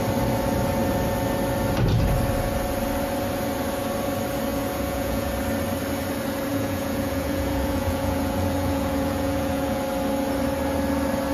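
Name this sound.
machinery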